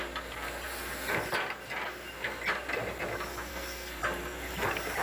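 Hitachi hydraulic excavator working: its engine runs steadily under a constant hiss, with irregular knocks and clanks as the bucket and boom move.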